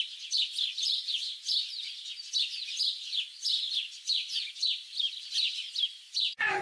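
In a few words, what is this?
animal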